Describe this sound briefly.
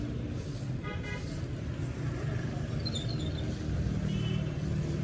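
Street traffic.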